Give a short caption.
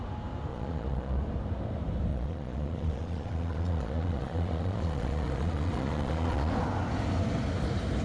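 Toei Arakawa Line 7700-series streetcar passing close by.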